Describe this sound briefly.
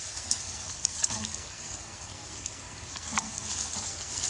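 Wind rumbling on the microphone under a steady high hiss, with scattered crackles and snaps of twigs and leaves as monkeys clamber through the branches.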